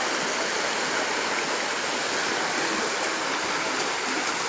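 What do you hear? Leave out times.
Steady rush of fast-flowing muddy floodwater in a swollen river.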